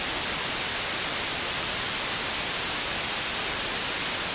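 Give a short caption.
Television static.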